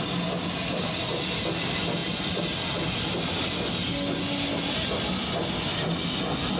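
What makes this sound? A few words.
steam train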